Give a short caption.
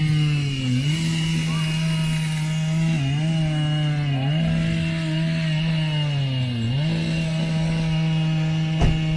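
Two-stroke chainsaw running at high revs as it carves wood.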